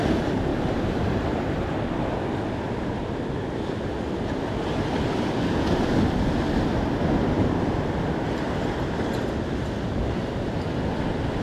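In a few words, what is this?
ocean surf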